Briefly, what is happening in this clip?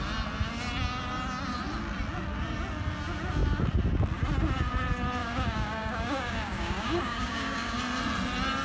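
A pack of radio-controlled racing boats running flat out on the course: several small engines whining at once, their pitches wavering up and down as the boats race.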